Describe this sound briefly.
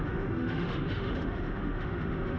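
Renault Clio Rally4's turbocharged engine running hard, heard from inside the cockpit together with road and tyre noise.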